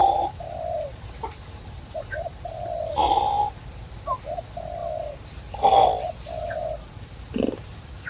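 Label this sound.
bird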